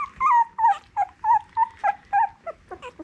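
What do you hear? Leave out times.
Two-week-old Miniature Australian Cattle Dog puppies whimpering and squealing in short, high cries.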